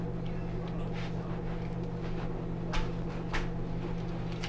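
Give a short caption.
Silicone spatula spreading cream cheese icing over cinnamon rolls in a foil pan: a few short scrapes and taps.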